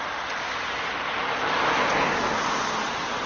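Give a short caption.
Road traffic passing nearby: tyre and engine noise from several vehicles that swells and fades one after another.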